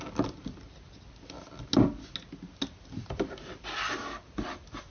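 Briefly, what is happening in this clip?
Light scratching and small clicks of a plastic loom hook and rubber bands being worked over the pegs of a Rainbow Loom.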